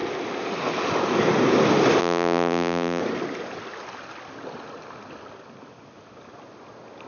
Ars-en-Ré, France - The sea on a jetty
On a jetty, the beautiful waves during a time when the sea is going slowly to low tide.